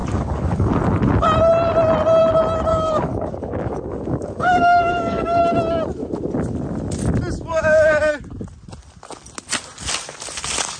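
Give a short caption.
Dog baying.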